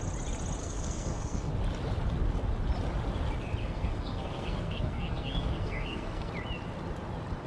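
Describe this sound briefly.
Steady outdoor rushing of wind and rippling lake water, with a songbird singing at intervals over it: runs of quick chirps falling in pitch, and a high buzzy trill.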